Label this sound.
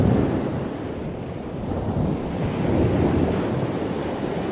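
surf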